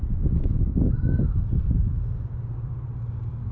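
Wind buffeting the camera microphone: a loud low rumble that rises and falls in gusts.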